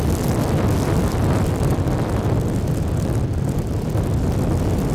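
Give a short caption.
Strong gusting wind buffeting the microphone with a loud, fluctuating rumble, over the running turboprop engine of a Cessna 208 Caravan rolling along the runway.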